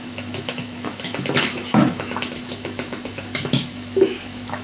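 Small clicks and knocks of a spoon and tableware during a meal, with a plastic water bottle being drunk from, over a faint steady hum; one sharper click about one and a half seconds in.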